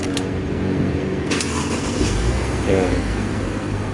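The Mercedes-Benz W211 E280's ignition key is turned, making sharp clicks near the start and about one and a half seconds in, over a steady low hum. A brief low rumble follows about two seconds in.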